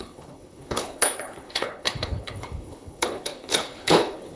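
Irregular small metallic clicks and clinks, about ten of them, from working a hand-cranked case trimmer and handling brass .270 Winchester cases as a trimmed case is released from the holder.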